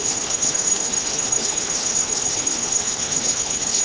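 Cricket trilling steadily at a high pitch, unbroken, over faint background hiss.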